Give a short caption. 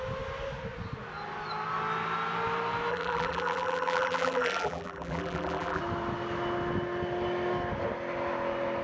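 Ferrari F355 F1's 3.5-litre V8 accelerating hard toward and past, its pitch climbing through the revs and stepping down at each gear change.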